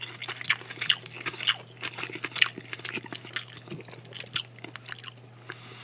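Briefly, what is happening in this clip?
Close-miked wet chewing of a mouthful of soft food, mushrooms and onions in sauce, with smacking mouth clicks.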